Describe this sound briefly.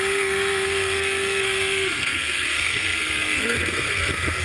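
Supercharged Yamaha RX-1 snowmobile's four-stroke inline-four engine, heard from on board.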